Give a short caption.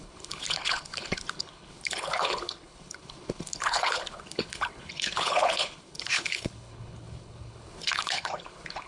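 Kayak paddle strokes in calm water.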